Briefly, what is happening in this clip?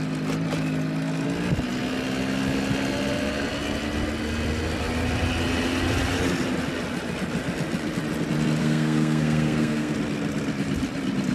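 Small Yamaha motor scooter engine running under way at low speed, its note rising and falling gently with the throttle.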